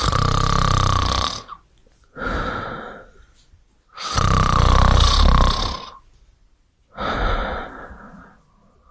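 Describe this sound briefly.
A person snoring.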